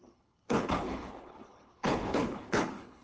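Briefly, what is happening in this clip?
High Falutin consumer firework cake firing shot after shot.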